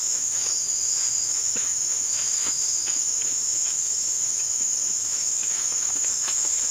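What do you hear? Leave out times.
Steady high-pitched insect chorus.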